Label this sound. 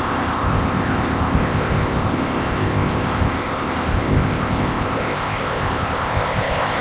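cricket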